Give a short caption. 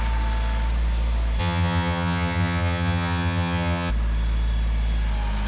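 Tractor engine running steadily at an even, low pitch.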